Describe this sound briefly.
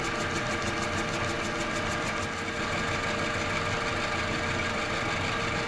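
Monarch engine lathe running under power as a tool faces the side of a hardened, not yet tempered 4140 steel cable sheave: a steady mechanical whine with several fixed tones.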